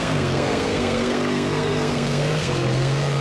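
Formula Offroad buggy's engine revving hard as it climbs a steep dirt hill, its pitch rising and falling with the throttle. Loud throughout.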